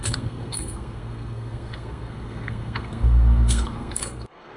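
A few scattered metallic clicks and clinks of a socket wrench working the bolts on a Yamaha outboard's powerhead, over a steady low hum. A loud low rumble comes in about three seconds in, and the sound cuts off suddenly near the end.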